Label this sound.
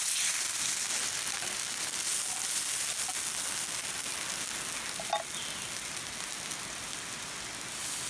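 frying food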